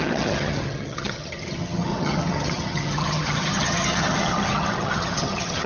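Experimental film soundtrack: a swell that fades over the first second or so, then low sustained tones under a faint crackling texture, with a single sharp click near the end.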